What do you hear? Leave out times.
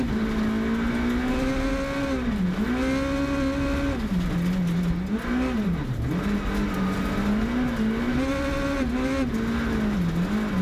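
Skoda Fabia S2000 rally car's naturally aspirated 2.0-litre four-cylinder engine heard from inside the cabin at full stage pace, revs climbing and dropping again and again with quick dips for gear changes and lifts into corners, over a steady rumble of tyres on gravel.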